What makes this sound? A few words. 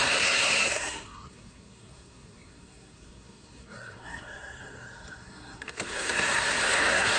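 power tool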